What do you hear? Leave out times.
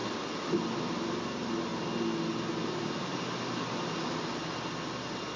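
Flight-deck noise of a Boeing 737-300 freighter taking off and climbing out: a steady rush of air and CFM56 jet engine noise.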